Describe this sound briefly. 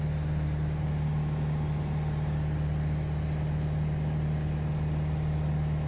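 Piper PA-28's piston engine and propeller droning steadily in flight, heard from inside the cockpit.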